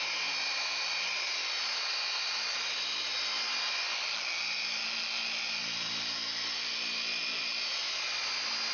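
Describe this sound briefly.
Griot's Garage Boss G15 dual-action polisher running steadily, its yellow polishing pad worked lightly over a gloss-black injection-moulded plastic decklid panel in a final finishing pass.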